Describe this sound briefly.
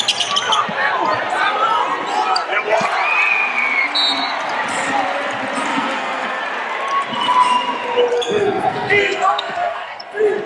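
Basketball game sound in a gym: a ball bouncing on the hardwood court amid a steady din of spectators' voices and shouts, echoing in the large hall.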